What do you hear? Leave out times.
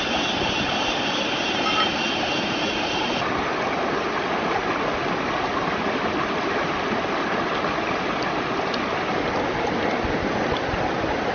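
Shallow rocky stream running and splashing steadily, with hands rinsing squid in the water.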